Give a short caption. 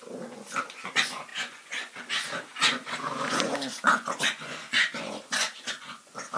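Two Yorkshire terriers play-fighting.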